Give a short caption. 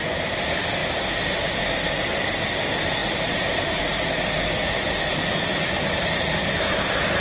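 Environmental test chamber running with its door open, its circulation fan and refrigeration machinery making a steady hum and rush of air.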